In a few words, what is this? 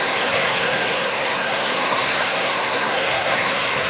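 train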